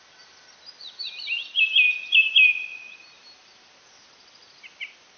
Blair witch, Moffat, UK - Horror or zen
Is Blair witching around here?
Scotland, United Kingdom